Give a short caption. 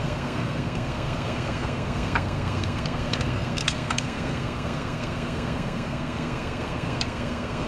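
Steady mechanical drone with a constant low hum. A few light metallic clicks come from a long serpentine belt tool being worked up onto the belt tensioner.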